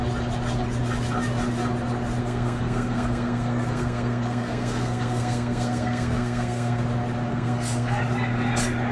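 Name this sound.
fabric rustle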